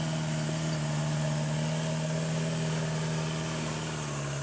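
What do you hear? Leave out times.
Modified off-road 4x4's engine running under load as it crawls up a muddy slope.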